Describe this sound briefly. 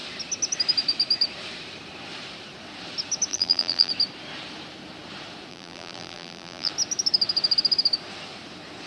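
Indian bushlark (red-winged bushlark) singing: four short phrases, each a few rising high notes running into a rapid, even trill, over a steady background hiss.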